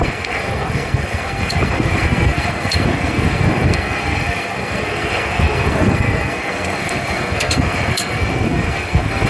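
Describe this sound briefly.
Irregular low rumble of wind and handling noise on the microphone, over a faint steady hiss, with a few sharp, light clicks scattered through it.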